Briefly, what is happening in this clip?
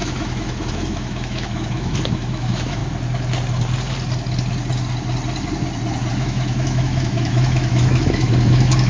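Leyland P76 V8 engine in a VW Beetle rally car, idling steadily.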